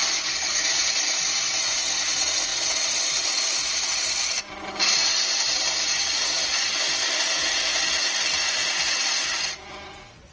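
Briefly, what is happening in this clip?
Vertical bandsaw cutting brass sheet.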